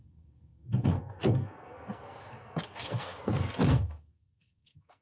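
Handling noise inside a truck cab: a run of dull thumps and knocks with rustling over about three seconds, as someone moves about and handles things close to the microphone.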